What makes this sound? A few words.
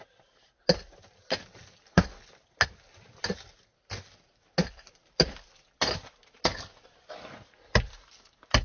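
pickaxe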